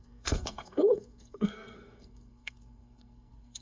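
Jewelry pliers being handled while working a jump ring: one sharp click about half a second in, then a brief vocal sound and a short rustle, over a faint steady hum.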